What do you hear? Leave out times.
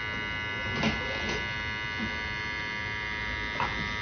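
Red cordless hair trimmer buzzing steadily as its T-blade edges the hairline around the ear and sideburn, with a few faint clicks.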